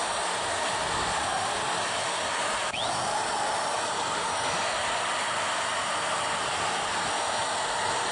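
Corded electric drill with a sander attachment running steadily as it sands the rough, hollowed-out inside of a dried coastal agave stalk. There is one brief break in the sound about two and a half seconds in.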